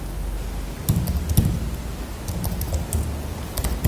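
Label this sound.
keyboard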